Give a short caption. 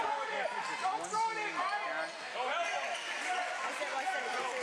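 A basketball bouncing on the court during play, with short impacts scattered throughout, under many overlapping voices of spectators and players calling out.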